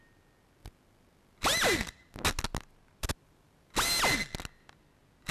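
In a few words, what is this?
drone motors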